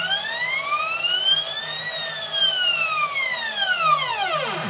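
Stepper motors of a Next 3D CNC mill driving an axis through its lead screws on a test G-code move: a whine that rises in pitch as the axis accelerates, peaks about two seconds in, then falls as it slows and stops near the end. A faint steady high-pitched whine and a low hum sit under it.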